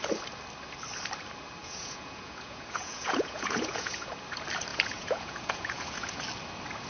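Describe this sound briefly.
Small brook trout hooked on a dry fly, splashing at the surface of a still pond.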